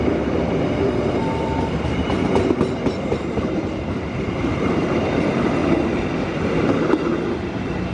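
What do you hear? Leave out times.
A long passenger train rolling past close by.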